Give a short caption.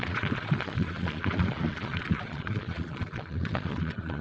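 Bicycle being ridden along a path: the tyres roll with a low rumble while the bike rattles in many irregular knocks and clicks.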